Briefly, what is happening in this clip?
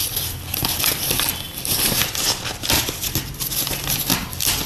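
Packing tape and plastic wrapping being torn and peeled off a cardboard parcel: irregular crinkling and tearing, with sharper tears now and then.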